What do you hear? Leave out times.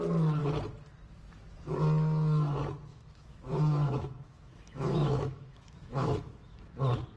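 A big cat roaring in a bout: two long roars.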